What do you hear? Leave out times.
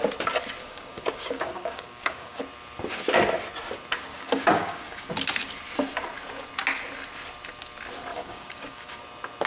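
Hand work on a plastic air-intake assembly: a screwdriver on a hose clamp, and the plastic air cleaner lid and intake duct knocking, rattling and rubbing as they are worked loose and lifted off. The clunks come irregularly over a faint steady hum.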